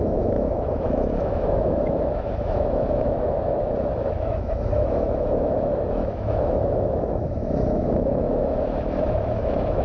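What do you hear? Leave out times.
Yamaha dirt bike engine running hard under changing throttle as the bike is ridden along a forest singletrack.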